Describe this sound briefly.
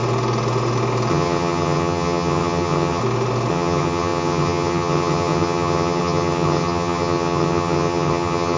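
Film projector running during the reel's transfer: a steady mechanical whirr and clatter with a low hum, unchanging throughout.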